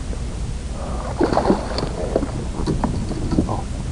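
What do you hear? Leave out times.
Water splashing and sloshing as a hooked chinook salmon thrashes at the surface beside a kayak and a landing net.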